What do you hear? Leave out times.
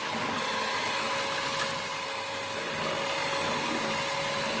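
Handheld electric mixer whirring steadily as its twin beaters whip eggs and sugar into a foam.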